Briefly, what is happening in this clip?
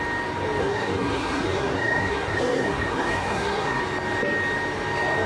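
Workshop machinery running with a steady whine over a constant mechanical hum.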